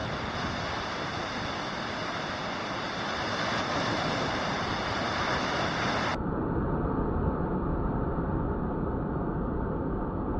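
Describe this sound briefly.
Ocean surf breaking and washing up a sandy beach: a steady, loud rush of waves.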